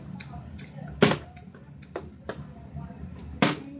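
Plastic water bottle being flipped and landing on the floor: two loud thuds about two and a half seconds apart, with a few lighter knocks between.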